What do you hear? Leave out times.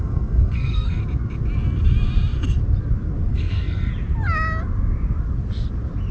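Cat meowing up close.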